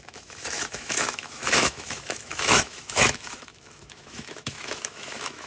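A mailed package being opened, its wrapping crinkling and tearing in irregular rustling bursts, loudest from about one to three seconds in.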